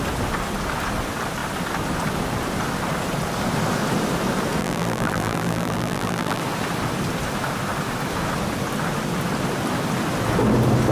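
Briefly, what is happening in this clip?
Steady rain falling, with low rolling thunder rumbling several times.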